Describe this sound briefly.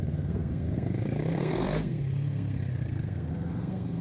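Several sport motorcycles running close by, their engines revved up and back down again and again over a steady low engine drone.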